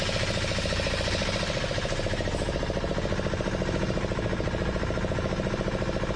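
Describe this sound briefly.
Fishing boat's engine idling steadily.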